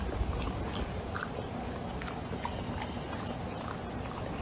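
English bulldog chewing dry kibble, with irregular crunches and clicks over a low background rumble.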